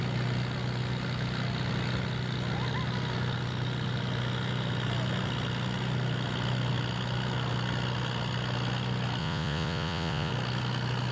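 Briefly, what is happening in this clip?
Farmall H tractor's four-cylinder engine running steadily under load as it pulls a weight-transfer sled at low speed.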